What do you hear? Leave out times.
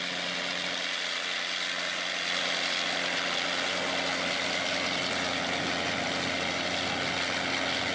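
A large International four-wheel-drive tractor's diesel engine running hard while pulling a tillage implement through the field.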